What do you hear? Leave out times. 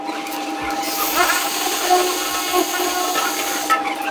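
DeWalt cordless hammer drill set to hammer mode, boring a hole for a concrete screw into a concrete floor.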